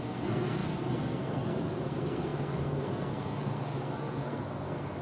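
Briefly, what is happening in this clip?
Road traffic going by.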